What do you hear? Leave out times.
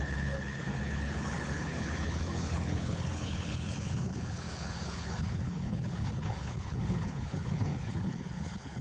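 A heavy vehicle's engine running steadily.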